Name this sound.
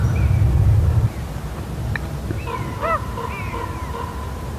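bird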